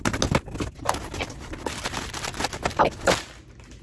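A cardboard shipping box being opened and handled: a quick run of sharp clicks and scrapes, then rustling of cardboard and packing, dying down in the last second.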